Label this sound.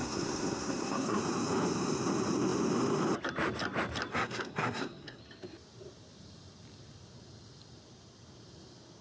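torch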